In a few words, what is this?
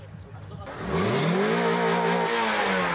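car engine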